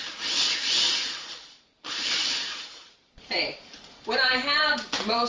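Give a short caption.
Food processor motor running steadily as it grinds dry, hard leftover gingerbread into crumbs for ginger flour: a loud, even whir with a thin high whine.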